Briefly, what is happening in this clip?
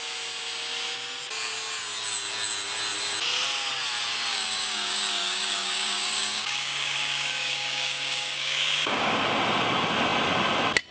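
A hand-held angle grinder grinding a forged steel spear head, its whine rising and falling in pitch as the disc bites.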